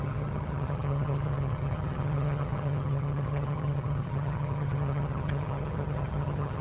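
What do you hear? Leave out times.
Diesel engine of a JCB 3DX backhoe loader running under working load, its note rising and falling several times as the backhoe arm digs and swings to dump soil.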